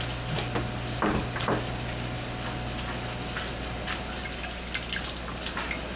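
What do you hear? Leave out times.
Water dripping and splashing into a plastic washing drum as wet laundry is wrung out and lifted from it.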